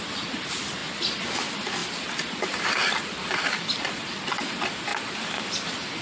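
Small metal hand trowel scraping and pushing loose soil and leaf litter around a planted seedling, making scattered soft crunches. There are two sharper clicks a little past the middle.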